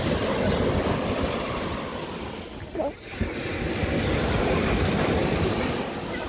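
Ocean surf breaking and washing up a sandy beach: a steady rush that swells, dips about three seconds in, swells again and eases near the end. Wind buffets the microphone.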